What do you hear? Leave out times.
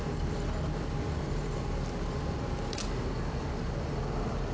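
Steady, loud mechanical drone of heavy machinery among stacked shipping containers.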